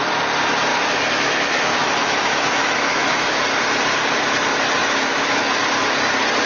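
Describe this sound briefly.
Yamaha Grizzly 450 ATV's single-cylinder four-stroke engine running steadily, its pitch drifting only a little.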